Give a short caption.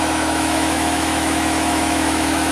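Portable generator's engine running steadily, a constant-pitched hum that holds the same level throughout.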